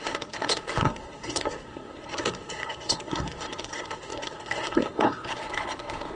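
Skewers being worked by hand through a foam-board roof panel into the sidewall: scattered clicks, scrapes and short squeaks, the sharpest about a second in and again about five seconds in.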